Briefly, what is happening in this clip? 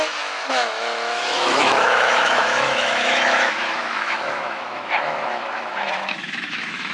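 Rally car engines at full throttle.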